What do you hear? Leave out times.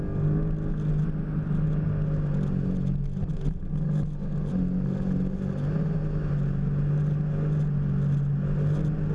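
Jet ski engine running at speed, its pitch dipping and climbing back a few times as the throttle is eased and opened again, with frequent short knocks as the hull hits the water.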